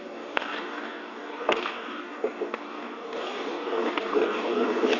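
Ice hockey skate blades scraping and carving the ice, the strides growing louder toward the end. A few sharp clacks on the ice break in, the loudest a little under two seconds in.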